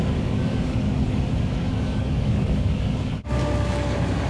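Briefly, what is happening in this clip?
John Deere 9500 combine harvester running under load, its engine and threshing machinery giving a loud, steady drone.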